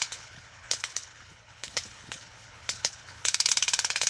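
Blank small-arms fire: a rapid machine-gun burst stops just after the start, single rifle shots follow in pairs and threes, and another long, rapid automatic burst begins shortly before the end.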